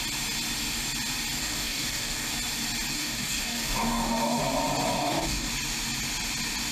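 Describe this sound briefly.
Huron KX30 five-axis machining centre moving its rotary table and tilting axis during an RTCP pivot-point setting cycle: a steady hiss with short hums from the axis drives.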